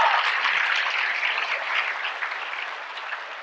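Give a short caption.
Large audience applauding.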